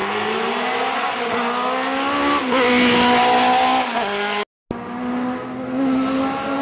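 Single-seater formula race car's engine accelerating hard, its note rising steadily in pitch. It is loudest as the car passes close about two and a half seconds in, then drops at a gear change. After a sudden cut of silence just past the middle, a race car engine is heard farther off, holding a steady high note.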